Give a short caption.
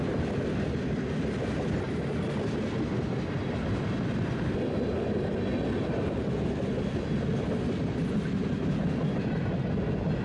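Freight train of boxcars and autorack cars rolling past close by: the steady, continuous rumble and rattle of steel wheels running over the rails.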